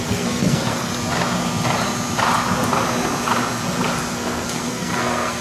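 Thoroughbred's hoofbeats on soft indoor arena footing: a heavier thud as the horse lands from a fence about half a second in, then an even run of cantering hoof strikes about two a second.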